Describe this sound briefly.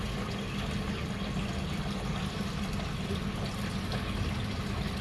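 Water running and trickling steadily, with a low steady hum underneath.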